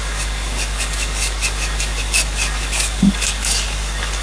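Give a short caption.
Long green leaves being split and torn into strips by hand, giving runs of short crackling rips.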